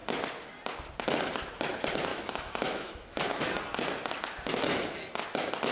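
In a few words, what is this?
fireworks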